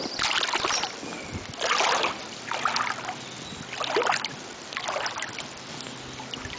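Rubber wellington boots wading through stream water, the water sloshing and splashing around the boots with each step. There are about five separate splashes, roughly a second apart.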